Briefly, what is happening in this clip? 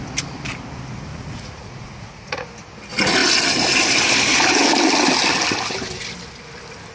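Kohler Elliston Revolution 360 toilet flushing with its swirl flush: a short click.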